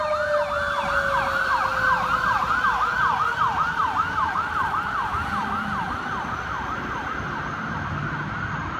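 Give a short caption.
Fire engine responding with its siren: the siren rises into a wail.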